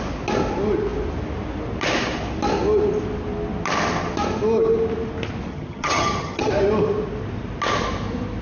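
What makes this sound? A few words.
footsteps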